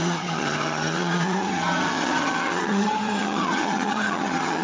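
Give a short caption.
Car engine revving hard at high rpm during a burnout, with the hiss of spinning, smoking tyres.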